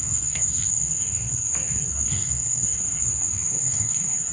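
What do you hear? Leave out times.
Insects, likely crickets, droning steadily at a high pitch over a low background rumble.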